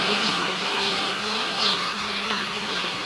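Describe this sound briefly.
Honeybees buzzing steadily at the hive entrances, many bees flying in and out. Frequent short high-pitched sounds come and go over the buzz.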